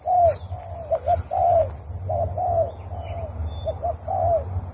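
Spotted dove (terkukur) cooing in repeated phrases, each two short coos followed by a longer arched coo, about three phrases in all. A steady low rumble runs underneath.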